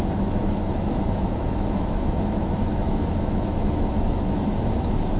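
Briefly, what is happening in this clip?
Steady low rumble of a car driving on a paved road, heard from inside the cabin: tyre and engine noise at a constant, unhurried speed.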